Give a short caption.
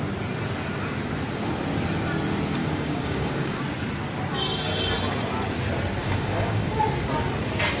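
Steady low rumble of city street traffic.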